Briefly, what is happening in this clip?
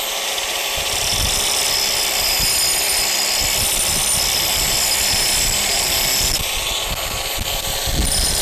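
Angle grinder with a thick grinding wheel running at full speed while an axe blade is ground against the wheel: a loud, steady high whine with grinding hiss, starting suddenly at the outset.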